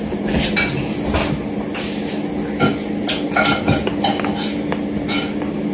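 Cutlery clinking against dinner plates as people eat: light, scattered clicks at irregular intervals over a faint steady hum.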